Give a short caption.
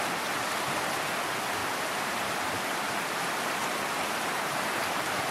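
Wide river rushing over shallow rapids: a steady, even rush of water with no change in level.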